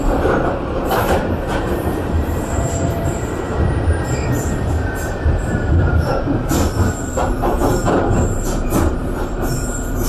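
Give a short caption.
London Underground Northern Line train (1995 Tube Stock) running through a tunnel, heard from inside the carriage.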